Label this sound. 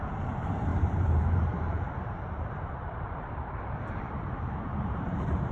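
background noise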